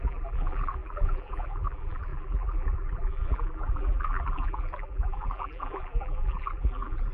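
Floodwater sloshing and splashing with many small lapping sounds as people wade through it, over a steady low rumble.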